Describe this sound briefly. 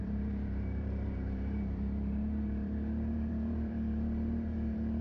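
ATV engine running under way at a fairly steady pace.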